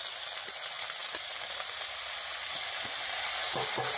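Cleaned snail meat tipped off a steel plate into a hot kadhai of onions in mustard oil, sizzling steadily. A few clicks and, near the end, louder knocks and scrapes as a steel slotted spoon pushes the meat off the plate.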